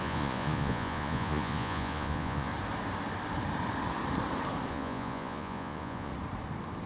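Fukui Railway 610-series high-floor tram moving slowly along street track: a steady low rumble from its wheels and motors, mixed with street traffic noise.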